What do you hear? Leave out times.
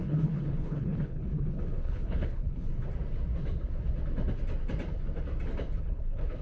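Train running on the track, heard from inside the passenger car: a steady low rumble.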